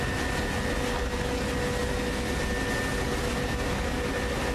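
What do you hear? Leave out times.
Bombardier Flexity tram standing at a platform, its onboard equipment humming steadily.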